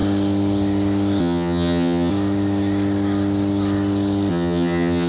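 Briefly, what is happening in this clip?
Power transformer humming steadily: a low, even hum with a stack of evenly spaced overtones. The hum comes from magnetostriction, the laminated steel core stretching and relaxing with the alternating magnetic flux.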